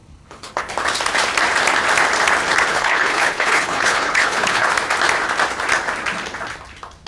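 Audience applauding with many hands clapping. It starts about half a second in, holds steady, and dies away near the end.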